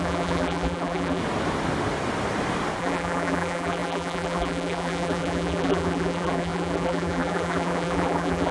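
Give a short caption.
Pacific Ocean surf breaking on the beach, a steady rush of waves heard from inside a sea cave, with some wind on the microphone.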